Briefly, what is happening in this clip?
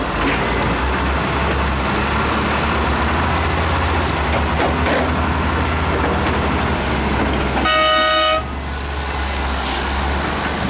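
Heavy diesel engines running steadily: a dump truck with its bed tipped up, and an excavator working alongside.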